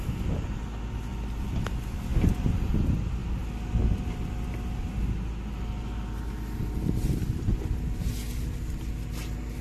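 Diesel engine of heavy machinery running steadily with a low rumble, with a few short knocks about one and a half to two and a half seconds in.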